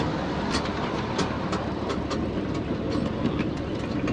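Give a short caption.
Miniature 7½-inch-gauge riding train rolling along its track.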